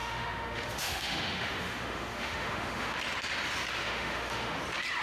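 Ice hockey play echoing in an arena: a sharp crack of stick and puck about half a second in, then a few softer knocks, over steady rink noise and distant shouts.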